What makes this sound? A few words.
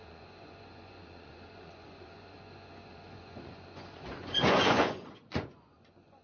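truck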